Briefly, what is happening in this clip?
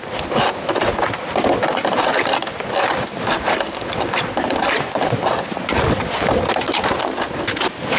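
Irregular rustling and scraping with small clicks, from a person moving about and handling fishing gear.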